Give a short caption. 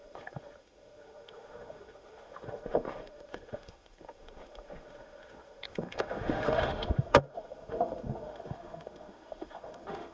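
Muffled water noise picked up underwater through a waterproof camera housing.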